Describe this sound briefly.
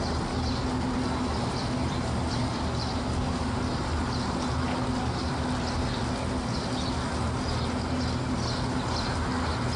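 A steady low mechanical hum that holds the same pitch throughout, with short high chirps scattered through it.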